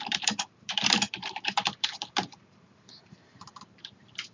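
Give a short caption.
Typing on a computer keyboard.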